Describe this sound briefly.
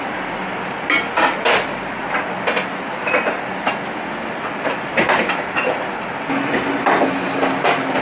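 Stainless steel chopsticks clicking and tapping against a ceramic plate, a dozen or so short, sharp clicks at irregular intervals.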